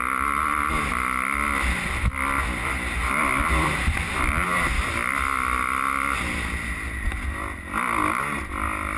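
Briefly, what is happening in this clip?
Dirt bike engine being ridden on a rough trail, revving up and dropping back over and over as the throttle is worked.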